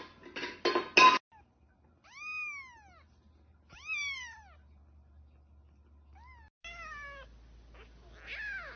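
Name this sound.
cat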